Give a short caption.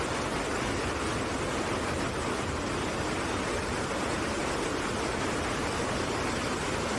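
River rapids.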